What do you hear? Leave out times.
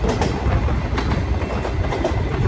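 Train passing close by, its wheels clattering over the rail joints in an irregular run of clicks over a rumble.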